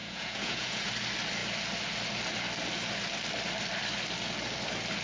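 Catfish fillets frying in butter in a nonstick pan: a steady sizzle that grows louder about half a second in as a spatula is worked under the fillets to turn them, with a light knock near the end.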